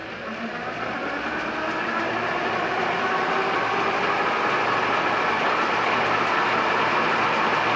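Bafang BBSHD mid-drive e-bike motor under full throttle, driving the chain and spinning the lifted rear wheel up in the highest gear. It starts suddenly, rises in pitch and gets louder over about three seconds, then runs steady as the wheel holds at about 44 mph.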